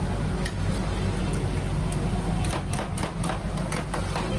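Two metal spatulas tapping and scraping on the steel cold plate of a rolled ice cream machine as they spread and work the ice cream mixture: a few single clicks at first, then quick clicks coming fast from a little past halfway. A steady low hum runs underneath.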